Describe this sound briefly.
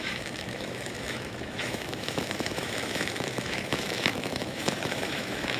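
Coated chicken cubes frying in hot coconut oil in a non-stick pan, sizzling and crackling steadily over high heat as a spatula turns them.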